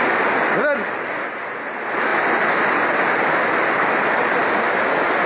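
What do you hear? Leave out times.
Muddy floodwater rushing out of a cave spring in a loud, even torrent.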